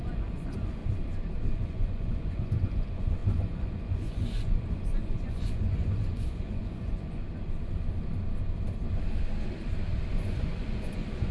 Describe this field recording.
Interior of the train, from Chishang Station to Fuli Station, Binaural recordings, Zoom H4n+ Soundman OKM II